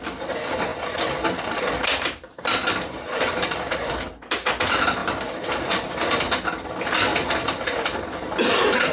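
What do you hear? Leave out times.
A power drill turns a reamer rod through a rifle barrel's bore on a reaming bench, running with a steady mechanical whir and rattle.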